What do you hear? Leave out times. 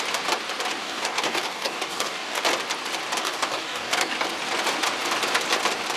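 Heavy storm rain: a dense steady hiss with many sharp ticks of drops striking window glass.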